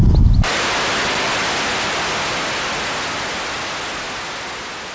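A low rumble for about half a second, then an abrupt switch to the steady hiss of a 5.8 GHz analog video receiver's static, the sign that the link from the copter's transmitter is lost. The hiss slowly fades away.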